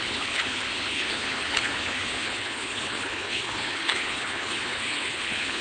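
Steady outdoor background hiss with no clear single source, with a few faint short clicks.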